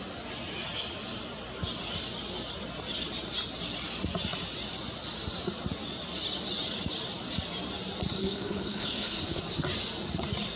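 Many small birds chirping together in a dense, continuous chatter, with a few sharp cracks about three and a half, seven and a half and nine and a half seconds in.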